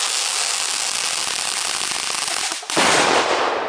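Ground-flower firework spraying sparks with a loud, steady hiss. The hiss dips briefly near the three-second mark, then comes back louder and fades toward the end.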